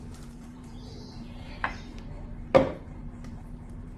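Wooden cutting board, just used to press masa dough flat between plastic sheets, set down with a sharp knock about three seconds in. Before it come a lighter click and a faint rustle of plastic, over a steady low hum.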